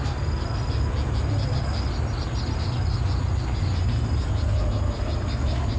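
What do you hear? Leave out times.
Insects chirping.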